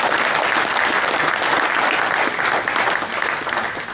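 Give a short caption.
Audience applauding.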